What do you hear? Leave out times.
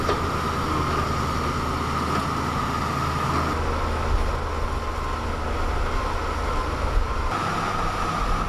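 LiuGong B160C crawler bulldozer running as it pushes mud.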